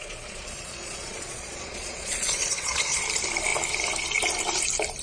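Water poured into a hot pressure cooker over rice and cauliflower masala, a steady rush that starts about two seconds in and stops near the end.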